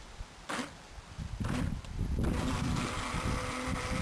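Electric motor of a 9.6-volt Tornado RC 16-inch toy boat, given three short bursts, then from about two seconds in running steadily with a whine over the hiss of the hull through the water as the boat passes close.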